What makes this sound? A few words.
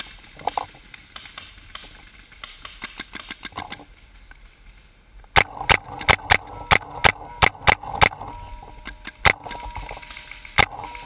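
paintball marker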